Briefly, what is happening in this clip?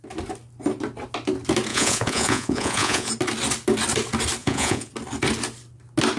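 Diced radish cubes being tossed and mixed by hand with salt in a plastic basin, coming in several bouts of clattering and rustling with quiet pauses between.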